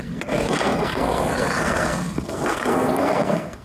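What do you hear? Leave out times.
Skateboard rolling on concrete and asphalt, with repeated sharp clacks and knocks of the board against the ramp and ground as tricks are tried on a concrete quarter pipe.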